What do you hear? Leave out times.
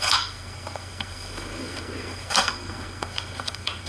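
A knife cutting open the packaging of a RAM kit.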